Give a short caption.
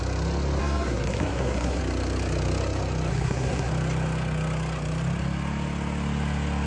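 Patpat (two-wheel tractor) single-cylinder diesel engine running steadily.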